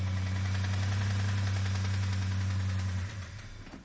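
Jeep 4.0-litre inline-six running just after start-up, with a knock that the mechanic blames on a cracked piston rather than a rod bearing. Its level falls away about three seconds in.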